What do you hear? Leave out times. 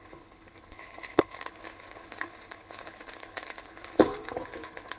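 Chopped hot peppers frying in oil and a little water in a stainless steel pot while being stirred, the utensil scraping and knocking against the pot. There are a few sharp knocks.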